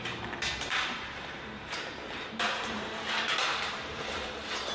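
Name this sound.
sound installation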